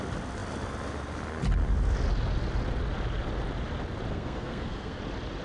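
Engine and rushing wind of an open microlight trike rolling on a dirt airstrip, a steady roar. A sudden loud thump about one and a half seconds in, after which the low rumble stays louder.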